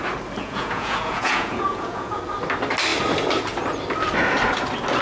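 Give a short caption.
Aluminum-framed glass sliding-door panel knocking and clattering as it is lifted up out of its track and carried off, several separate knocks spread through.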